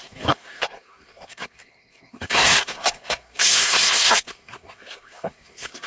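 Arc welder laying tack welds on steel plate: three short bursts of hissing crackle, the last two about a second apart.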